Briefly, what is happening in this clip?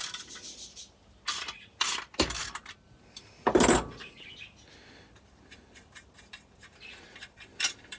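Steel fittings of a crankshaft installation tool clinking and knocking as the tool is taken off a chainsaw crankcase.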